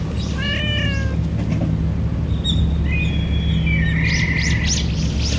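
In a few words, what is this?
cat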